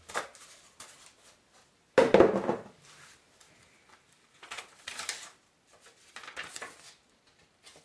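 Cardboard packaging and paper being handled and shuffled: a few separate bursts of rustling and scraping, the loudest about one and a half seconds in.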